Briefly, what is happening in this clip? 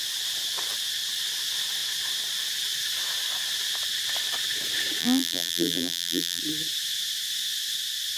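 A steady, high-pitched insect chorus.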